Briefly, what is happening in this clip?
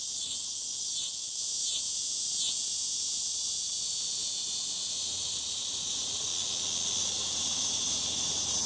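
Cicada singing at close range.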